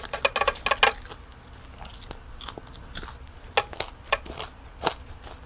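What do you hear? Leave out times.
Close-miked eating sounds.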